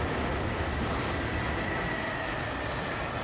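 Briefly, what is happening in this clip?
JR Freight EF210 electric locomotive and its long train of container wagons running through the station.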